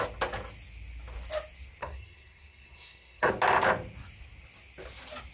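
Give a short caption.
A string of knocks and clunks from tools being handled and set down on a stepladder, a cordless drill and a long metal tool among them.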